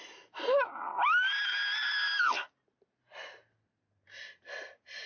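A woman crying hard: a gasping breath, then one long high-pitched wail held for about a second and a half, then short gasping sobs.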